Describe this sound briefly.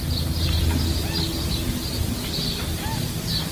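Magpie making chick-like cheeping calls: many short, high chirps repeated over and over.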